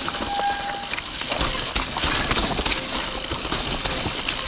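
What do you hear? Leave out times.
Full-suspension mountain bike (Santa Cruz Bronson) rattling and its tyres rumbling over loose rocks on a descent.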